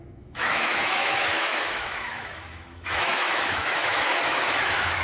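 Handheld corded angle grinder switched on twice in short bursts. Each burst starts suddenly and dies away as the disc winds down.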